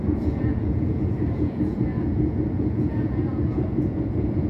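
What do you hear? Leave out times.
MTR M-Train electric multiple unit running at speed, heard from inside the passenger car: a steady rumble of wheels on rail with a continuous low hum.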